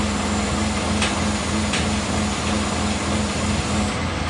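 Truck-mounted crane's engine running steadily with a constant hum while the crane holds a machine on its hook, with two faint clicks about one and two seconds in.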